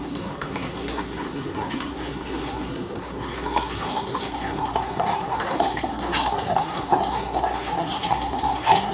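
Soy sauce being poured into a measuring cup: a steady liquid pour that grows more uneven from about three seconds in.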